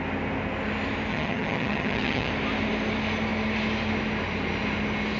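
Komatsu hydraulic excavator's diesel engine running steadily under load as the bucket digs through wet mud, a constant drone with a steady hum that comes up in level just after the start.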